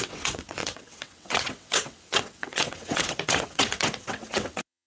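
Paper page edges being dabbed over and over into wet ink on a craft surface: a quick, irregular run of taps and paper rustling that cuts off abruptly near the end.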